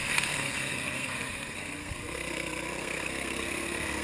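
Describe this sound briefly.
Yamaha YZ450F dirt bike's single-cylinder four-stroke engine under way, heard on board.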